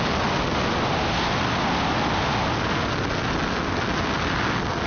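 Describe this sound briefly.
Kawasaki Ninja ZX-10R's inline-four engine riding at speed, its note mostly buried under steady wind rushing over the microphone.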